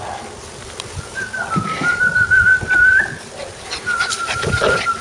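A person whistling two long, steady high notes, each ending with a short upward flick, the usual call to bring puppies over. There is a sharp thump just before the second note ends.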